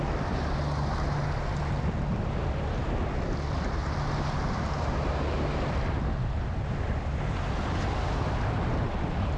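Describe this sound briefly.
Steady wind buffeting the microphone over the wash of sea waves, with a low steady hum underneath.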